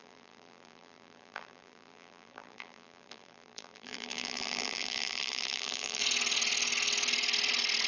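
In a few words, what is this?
scroll saw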